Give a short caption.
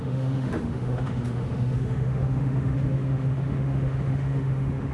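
Jeep Wrangler LJ's 4.0-litre straight-six driving at speed on a dusty gravel road, with tyres crunching over the gravel and wind buffeting the microphone.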